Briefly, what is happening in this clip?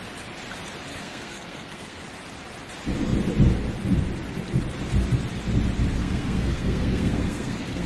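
Steady rain falling.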